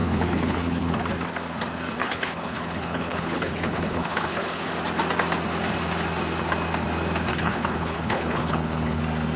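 Miniature railway train on the move: the small locomotive's engine runs with a steady hum, with scattered clicks and rattles from the wheels on the 10.25-inch gauge track.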